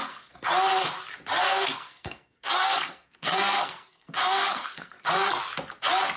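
Immersion (stick) blender pulsed in short bursts through thick curd cheese and egg yolks, about one and a half bursts a second. Each burst the motor whines up and then winds down before the next press.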